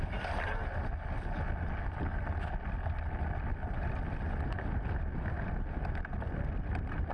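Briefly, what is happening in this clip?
A mountain bike's tyres running over a dirt forest trail, heard under steady wind noise on the bike-mounted microphone, with frequent small knocks and rattles as the bike hits bumps.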